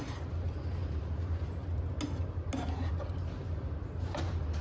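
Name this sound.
spatula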